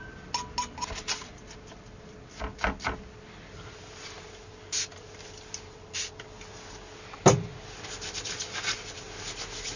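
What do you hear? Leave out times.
Rice being washed in a stainless steel cup: water poured in from a plastic bottle.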